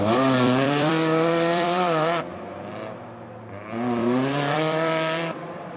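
Autocross car's engine revving hard under acceleration, its pitch rising and then holding, heard in two loud spells that each cut off suddenly.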